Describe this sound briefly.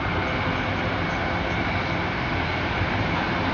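Large Airbus aircraft's engines heard in flight during a display pass: a steady rush of engine noise with a faint high whine held within it.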